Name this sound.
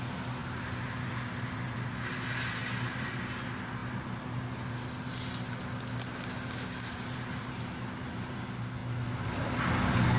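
truck engine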